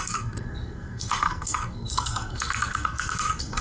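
Typing on a computer keyboard: a few key clicks, a short pause, then a quick run of clicks until near the end.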